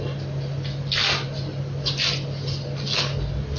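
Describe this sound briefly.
Footsteps of knee-high boots on a hard kitchen floor as the wearer turns on the spot.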